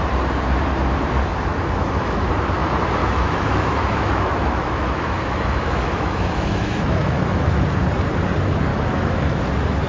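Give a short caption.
Steady road traffic noise from a busy motorway, with the hiss of tyres on wet asphalt; the noise shifts in tone a few times.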